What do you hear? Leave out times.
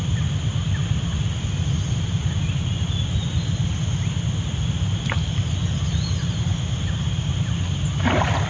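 Steady outdoor ambience: a constant low rumble under a constant high, thin hum, with a few short chirps here and there.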